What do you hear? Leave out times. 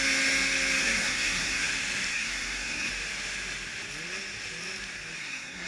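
2002 Blade Striker 600 racing snowmobile engine at racing speed, its pitch climbing again and again as the throttle is backed off and opened through the corners.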